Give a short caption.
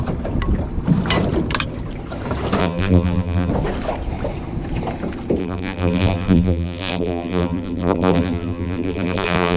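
Small fishing boat's engine running under way.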